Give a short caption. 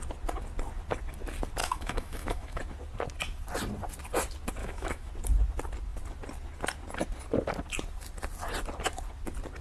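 Close-miked chewing and biting of a soft bread bun: many sharp mouth clicks and smacks at an irregular pace.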